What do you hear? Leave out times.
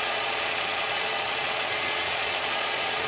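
2010 Chevrolet Camaro SS's 6.2-litre V8 running on a chassis dyno, holding a steady speed.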